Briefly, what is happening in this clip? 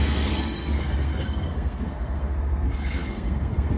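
BNSF 6134, a diesel locomotive running on its own, moves past: a steady deep engine rumble, with its wheels squealing several times on the rails.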